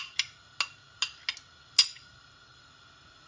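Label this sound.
spoon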